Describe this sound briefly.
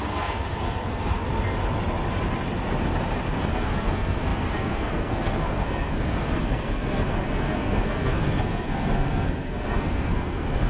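Diesel locomotive air horn on an empty coal train led by GE AC44CW-type units.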